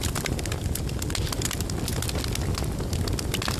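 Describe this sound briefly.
Wood and paper fire burning in a metal fire tray.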